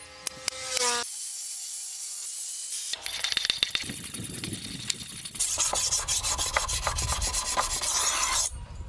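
Steel blade, forged from a motorcycle disc brake, being rubbed back and forth across a sharpening stone: a rasping scrape of many quick strokes that stops near the end.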